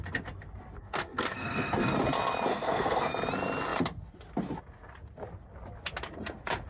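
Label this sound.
power wrench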